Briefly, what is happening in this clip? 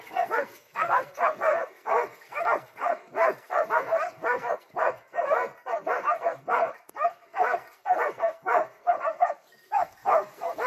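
A pack of hounds barking rapidly and without a break, several dogs at once, baying at a wild boar they have brought to bay.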